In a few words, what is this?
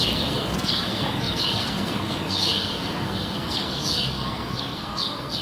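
birds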